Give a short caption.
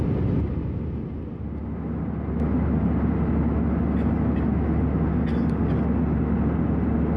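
Airbus A320 cabin noise in the climb after take-off, heard from a window seat over the wing: a steady, loud drone of the jet engines and rushing air.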